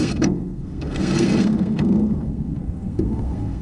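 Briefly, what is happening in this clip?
Albin Vega sailboat under way: wind buffeting the microphone and water rushing along the hull make a steady rumble.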